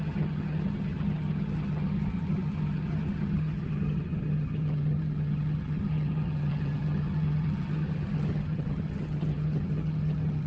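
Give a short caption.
Suzuki V-Strom motorcycle engine pulling steadily uphill, with wind rush.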